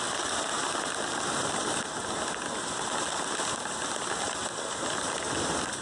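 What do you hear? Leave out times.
Thunderstorm rain falling steadily, with many sharp single drop hits standing out from the wash.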